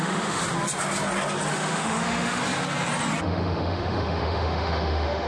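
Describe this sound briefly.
V8 engines of American Cup stock cars circling a short oval at a slow pace, their pitch rising and falling as they pass.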